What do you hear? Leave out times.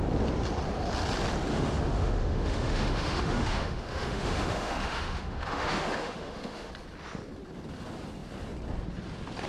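Wind buffeting the microphone during a fast ski descent.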